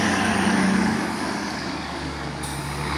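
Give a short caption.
Road traffic.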